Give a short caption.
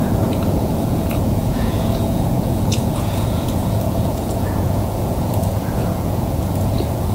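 A person chewing a soft pork-patty sandwich on a bun, faint small mouth clicks over a steady low hum.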